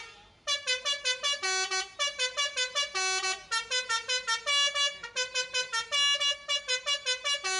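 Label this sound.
bus horn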